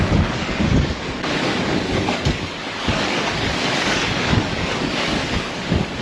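Water rushing and hissing along the hull of a sailboat moving under sail, swelling and easing every few seconds, with wind buffeting the microphone.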